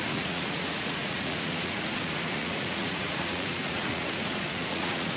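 Steady rush of running water from a nearby waterfall. Toward the end come a few faint crunching footsteps in snow as the hiker in crampons walks past close by.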